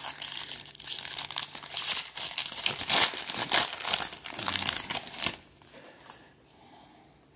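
Trading-card pack wrapper being torn open and crinkled: a dense run of crackling that stops about five and a half seconds in.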